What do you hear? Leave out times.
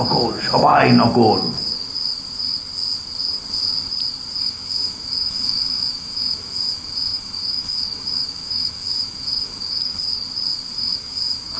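A cricket chirping in a steady, high, evenly pulsing trill.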